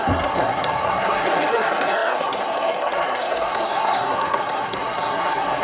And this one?
Speech > Conversation / Crowd
Rock Concert Crowd 1
Crowd cheering at classic rock concert.
audience, shout, crowd, concert, cheers, cheer